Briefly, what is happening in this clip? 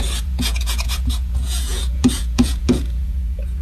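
Thick sidewalk chalk scratching and rubbing on paper in many short strokes, over a steady low hum.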